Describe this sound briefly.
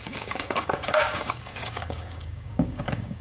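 A Hot Wheels blister pack's plastic bubble and cardboard backing being torn open and crinkled by hand. Irregular crackles and sharp snaps run throughout.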